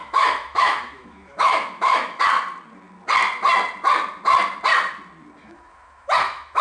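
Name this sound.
dog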